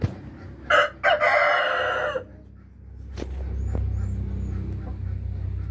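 A native chicken rooster crowing once, about half a second in: a short first note, a brief break, then a long held call that ends about a second and a half later.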